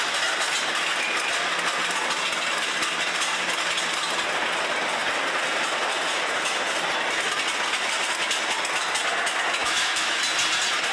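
Steady, loud factory machinery noise with a dense clatter running through it, unchanging across the whole stretch, in a steel-ball production line.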